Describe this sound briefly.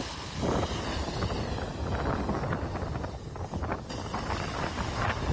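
Wind buffeting the microphone in irregular gusts, over small ocean waves breaking and washing up a sandy beach.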